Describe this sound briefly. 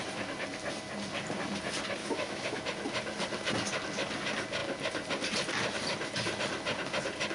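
Border Collie dam panting softly while her two-week-old puppies nurse.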